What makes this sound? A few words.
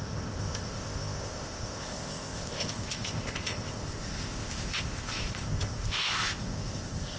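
insects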